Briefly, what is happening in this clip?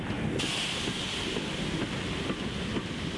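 Steam locomotives working hard with freight trains, their exhaust beating in a steady rhythm. The first is loud and close.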